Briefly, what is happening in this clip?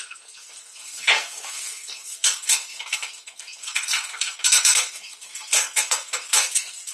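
Irregular small metallic clicks and taps of brass clock-movement parts being handled, as the top plate of a Gustav Becker clock movement is fitted onto its pillars, with several louder clusters of clinks.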